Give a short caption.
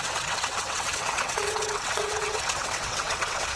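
Telephone ringback tone through a mobile phone's loudspeaker.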